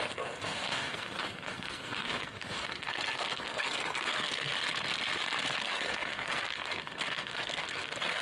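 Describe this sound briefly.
Plastic instant-noodle packets crinkling as they are handled and opened over a boiling pot.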